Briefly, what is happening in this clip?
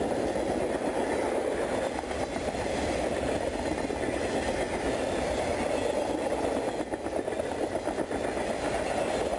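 Freight cars rolling past at speed: a steady, loud rumble and rattle of steel wheels on the rails.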